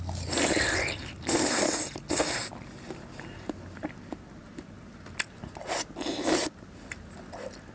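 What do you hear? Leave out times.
Close-miked eating sounds of icy watermelon taken from a wooden spoon: wet slurps, smacking and chewing in irregular bursts.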